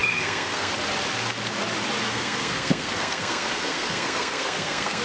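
Steady rushing and splashing water of a crowded swimming pool, with a child's short high call just after the start and a single sharp knock about three seconds in.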